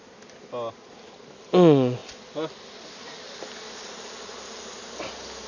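Steady buzzing of a disturbed honeybee colony as combs are taken out of its earth nest; the hum swells a little about halfway through. Short vocal exclamations cut in about a half and one and a half seconds in, the second the loudest and falling in pitch.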